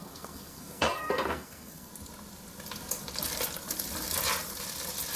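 Cookware on a stove that has just come to the boil: a short clink of metal about a second in, then a steady sizzling hiss from about three seconds on.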